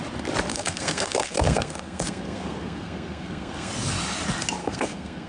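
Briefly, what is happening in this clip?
Cardboard shipping box being handled and torn open by hand: irregular crinkling, scraping and tearing of the cardboard, with one sharper, louder crack late on.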